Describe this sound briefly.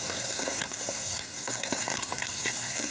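Gently trickling woodland stream, a steady soft wash of water.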